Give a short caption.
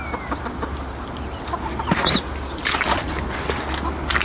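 Asil Hamlin gamecocks crowing: about five separate crows, some near and some farther off.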